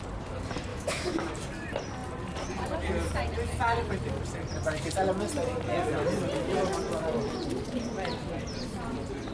Wagner St, Windhoek, Namibia - In front of the kiosk